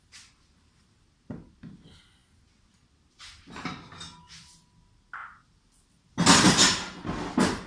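Steel tubing and metal clamps being handled and set on a steel welding table: scattered clanks and knocks, then a louder stretch of rough clattering in the last second and a half.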